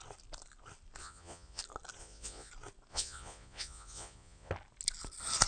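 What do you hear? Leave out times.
A raw apple being chewed close to a clip-on microphone: continuous crisp crunching and chewing.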